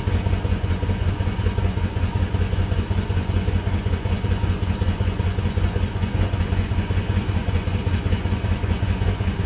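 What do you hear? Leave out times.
1985 Ford Mustang GT's 5.0 V8 idling on its stock exhaust soon after a cold start, a steady slow rumble.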